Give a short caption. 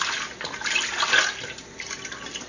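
Beef broth pouring from a carton into a hot pan, splashing and trickling.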